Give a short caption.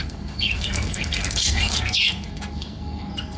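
Plastic candy-bar wrappers crinkling and tearing as they are opened by hand, in irregular bursts of crackle, over a steady low hum.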